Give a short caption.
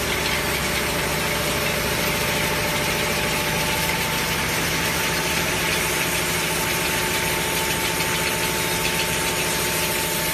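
Plastic bottle-cap compression moulding machine running at production speed: the rotary mould turret turning with a steady machine hum holding several even tones, under a continuous rattle of small clicks.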